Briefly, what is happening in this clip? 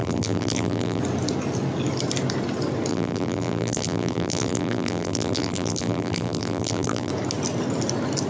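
Steady low hiss of an outdoor night camera's microphone.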